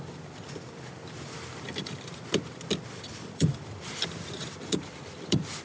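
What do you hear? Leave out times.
Hands working on a car's bare steering column during a clock spring fitting: scattered small plastic clicks and rattles of parts and connectors.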